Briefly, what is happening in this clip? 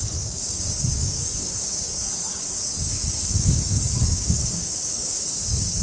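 Steady, hissing chorus of summer cicadas, high-pitched.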